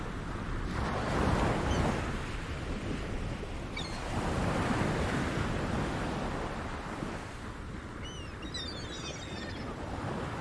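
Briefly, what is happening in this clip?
Sea waves washing onto a shore in slow surges, with a few short high chirps over them.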